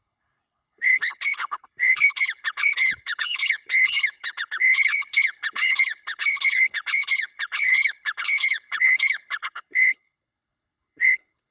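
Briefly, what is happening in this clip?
Caged teetar (francolin) calling.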